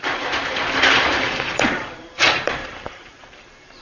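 Gunfire: several sharp shots in the second half, each trailing off in an echo, after a rushing swell of noise.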